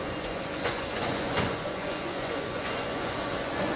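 Car assembly plant floor noise: a steady mechanical din with scattered sharp clicks and knocks.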